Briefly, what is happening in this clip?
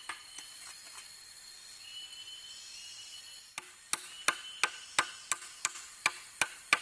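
Hollow bamboo pole being chopped with a blade.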